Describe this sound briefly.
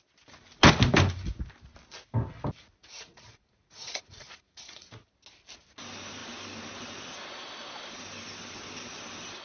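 Knocks, clicks and scrapes of a folding table with metal legs being handled.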